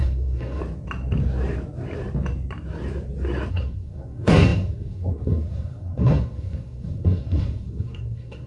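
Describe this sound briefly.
Rolling pin rolling out laminated dough on a work table: a low rumble from the rolling.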